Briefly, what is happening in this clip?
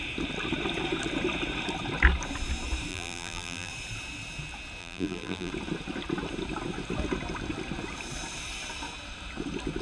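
Scuba diver breathing through a regulator underwater.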